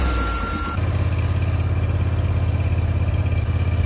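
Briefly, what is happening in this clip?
EZ Boardwalk 40 portable band sawmill: its gas engine idles.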